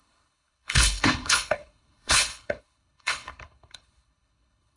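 Sharp metallic clacks and clicks from a T4E HK416 .43-calibre CO2 blowback marker's bolt and bolt catch being worked by hand: four quick clacks about a second in, a single louder clack a little later, then a few lighter clicks.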